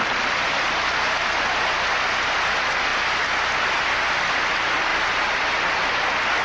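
Large arena crowd applauding, a steady dense clapping.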